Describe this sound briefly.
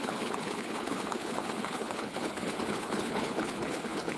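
Arena crowd clapping steadily, a dense even patter of many hands.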